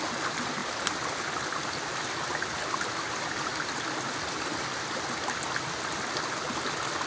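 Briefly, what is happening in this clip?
A small forest stream running over rocks and a fallen log: a steady rush of flowing water.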